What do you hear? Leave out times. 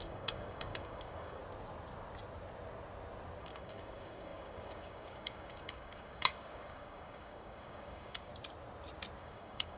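Hand screwdriver driving small screws through a circuit board into a plastic control-panel housing.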